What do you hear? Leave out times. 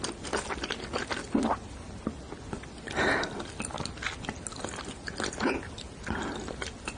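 Mouth sounds of eating thick noodles and a large sausage.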